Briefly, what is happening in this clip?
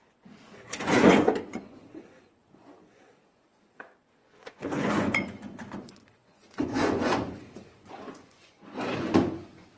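Metal drawers of an old steel cabinet being slid open and shut over and over, each a scraping slide ending in a clunk, about a dozen in all.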